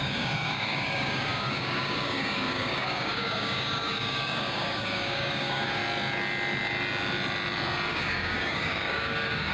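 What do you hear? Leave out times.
Electric dog grooming clippers running steadily, shaving a dog's coat.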